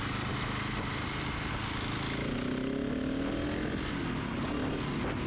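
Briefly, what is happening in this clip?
KTM 690 single-cylinder motorcycle engine running steadily at highway cruising speed, with heavy wind noise on the microphone.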